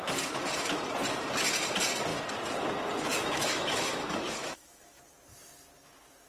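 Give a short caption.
Narrow-gauge railway carriages running along the track, heard from on board: a loud, steady rush packed with rapid clicking of wheels on the rails.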